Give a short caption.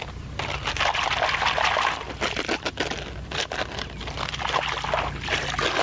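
Water sloshing and splashing as a plastic colander is dunked and swished in shallow stream water, the water running through its holes.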